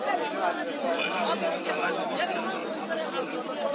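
Crowd chatter: many voices talking over one another at a busy fish market, with no single voice standing out.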